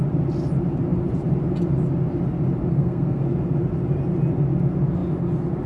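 Airliner cabin noise in flight: a steady, even drone of the turbofan engines and the air rushing past the fuselage, heaviest in a low hum.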